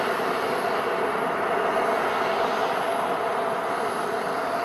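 Twin miniature jet turbines of an RC F-22 Raptor model running steadily: a rushing jet noise with a constant whine and a faint high whistle over it.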